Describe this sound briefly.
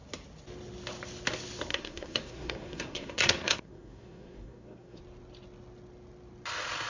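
Kitchen preparation sounds.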